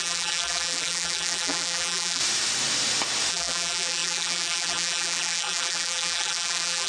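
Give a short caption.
Cutting torch of a CNC H-beam coping machine hissing steadily as it cuts through a steel H-beam.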